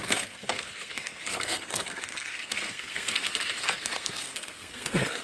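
Dry grass and reed stems rustling and crackling in irregular short clicks as they are pushed aside close to the microphone; a voice starts near the end.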